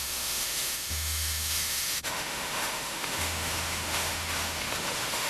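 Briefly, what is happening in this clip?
Saltfish with onion, peppers and garlic sizzling as it fries in a nonstick wok, stirred and pushed around with a wooden spatula.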